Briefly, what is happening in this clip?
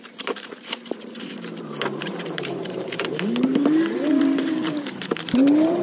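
A metal snow shovel scraping pavement and cutting into packed snow, with many short sharp scrapes and knocks.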